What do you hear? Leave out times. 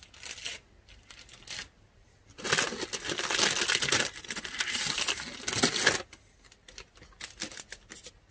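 Thin clear plastic bags crinkling and rustling as bundles of incense sticks are slid in and handled, in several stretches.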